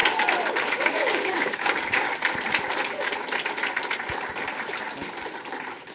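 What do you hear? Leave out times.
Small group applauding.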